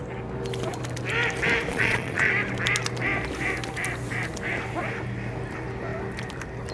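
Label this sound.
duck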